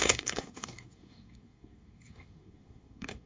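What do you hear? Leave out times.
A foil trading-card pack wrapper being torn open and crinkled.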